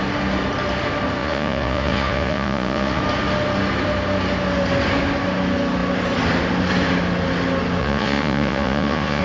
Alexandria, Al Attarine, Sound of a Tank
The sound was recorded at the end of the first curfew in Alex. Military tanks were taking position on the streets due to the absence of police.